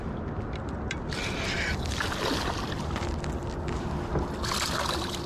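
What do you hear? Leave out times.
Water sloshing and lapping against a kayak hull, with several sharp splashes as a hooked bass is fought on the line.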